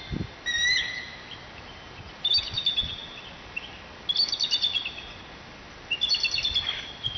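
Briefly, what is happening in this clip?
Bald eagles calling back and forth.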